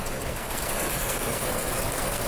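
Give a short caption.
Multi-head computerized embroidery machine running: a loud, steady mechanical din from its row of needle heads.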